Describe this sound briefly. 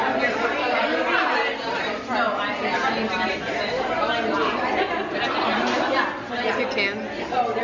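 Many voices talking over each other: lively chatter from a group of people in a room.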